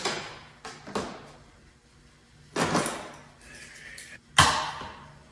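Handling noises of hands-on work at a workbench: three short scraping or rustling noises, then a sharp knock about four and a half seconds in that rings out briefly.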